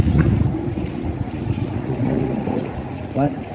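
Light drizzle falling, a steady wet hiss, with voices briefly in the background.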